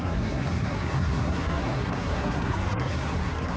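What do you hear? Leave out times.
Amtrak bilevel passenger cars rolling past in a steady low rumble, mixed with road traffic crossing the overpass above.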